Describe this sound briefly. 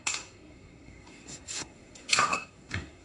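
Metal spoon clinking and scraping against glass as soaked chia seeds are spooned out of a glass bowl, about nine sharp clinks at uneven intervals.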